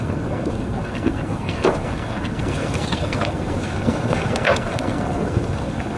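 Cast net being hauled up out of the water over a boat's side: water splashing and dripping off the mesh, with two sharp knocks about one and a half and four and a half seconds in and a few more near the end.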